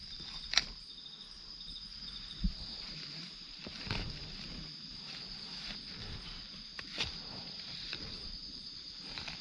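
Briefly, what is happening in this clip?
Steady high-pitched insect chirring, with scattered rustles and sharp clicks.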